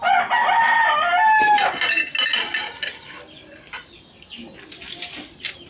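A rooster crows once, a single long call of about a second and a half. Right after it come several sharp clinks of a metal fork and knife against a plate.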